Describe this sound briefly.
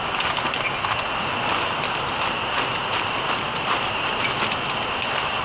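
A steady, high, unbroken chorus of night insects, with scattered small clicks and clinks from camp cookware, a spoon and a food packet being handled.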